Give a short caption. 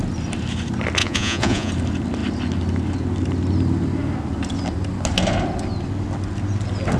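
Bicycle tyres rolling and rattling over concrete, with scattered clicks and clatter from the bike.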